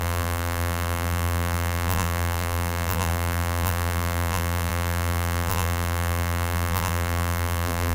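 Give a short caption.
A few faint clicks from a computer mouse and keyboard over a steady low hum.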